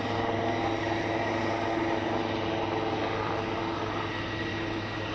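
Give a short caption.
Military helicopter hovering low with a vehicle slung beneath it.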